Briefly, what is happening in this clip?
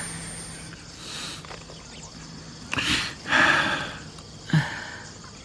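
A person breathing heavily, with several separate rasping breaths, while recovering from breathing in exhaust fumes.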